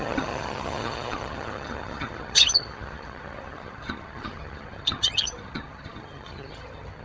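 Small caged songbird chirping: one short call about two and a half seconds in, then a quick run of three or four chirps about two seconds later.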